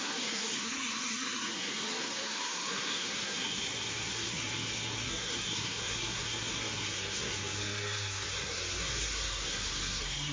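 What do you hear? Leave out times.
Bauer 16-inch 14.5-amp electric chainsaw cutting into a thick tree stump.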